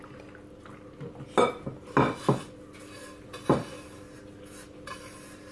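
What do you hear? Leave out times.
A whisk stirring a semolina batter in a glass mixing bowl, with a few sharp clinks and knocks of the whisk and a frying pan against the bowl.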